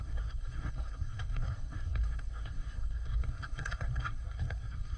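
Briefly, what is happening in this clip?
Steady low rumble of wind and movement on a body-worn action camera during a trail run, with scattered knocks from footfalls and the camera jolting.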